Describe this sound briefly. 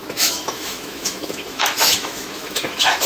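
A person eating noodles close to the microphone: slurping and chewing in a run of short, irregular wet sucks and smacks.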